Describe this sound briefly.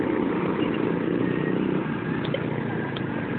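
Steady background rumble of road traffic, with a few faint ticks.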